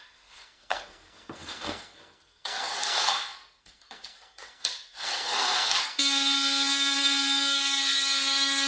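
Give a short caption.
A few short scraping and rubbing noises.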